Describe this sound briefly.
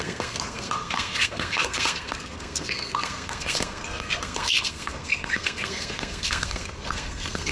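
Pickleball paddles striking the plastic ball, many short sharp pops, some from this rally and others from neighbouring courts, over steady background chatter of voices.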